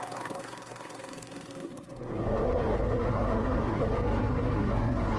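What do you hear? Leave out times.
Yamaha Grizzly 700 ATV's single-cylinder engine running steadily.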